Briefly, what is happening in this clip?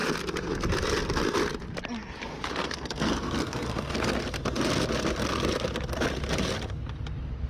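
Plastic bags of chips and snack packages crinkling and rustling as they are handled and set on shelves, with scattered knocks.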